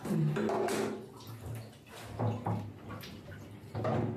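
Water splashing on a wet dog and the tiled shower floor in several short bursts, with a short low vocal sound just after the start.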